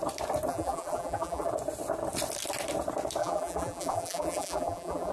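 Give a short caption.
A plastic sandwich bag full of cheese filling squeezed by hand, with soft squishing and plastic crinkling and a few sharp crackles.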